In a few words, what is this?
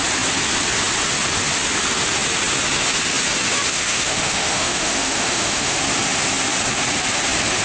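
waterfall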